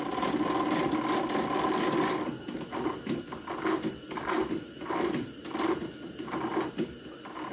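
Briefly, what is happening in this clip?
Metal knocks and clicks from setting up a benchtop metal lathe: the live center going into the tailstock and the three-jaw chuck being tightened with its chuck key.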